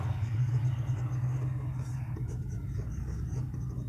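A pen writing on paper, faint scratching strokes, over a steady low background rumble.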